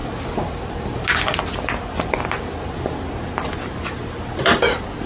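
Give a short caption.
Plastic sausage package being picked up and handled: short crinkling and rustling clicks in a few clusters.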